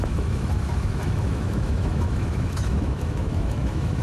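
Steady low rumble of road and engine noise from riding in a moving vehicle, with wind buffeting the microphone.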